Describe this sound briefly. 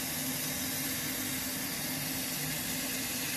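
CO2 laser cutter's air assist hissing steadily at the nozzle while the laser cuts plywood, over a steady low hum. The hiss drops out briefly several times.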